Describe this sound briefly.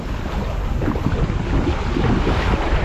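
Wind buffeting the microphone, a steady rushing noise, with small waves washing on a sandy beach beneath it.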